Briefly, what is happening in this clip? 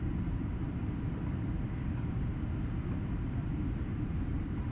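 Steady low cabin noise inside a Boeing 737-800 in descent, heard at a window seat: the CFM56 turbofan engines and the airflow over the fuselage, even throughout.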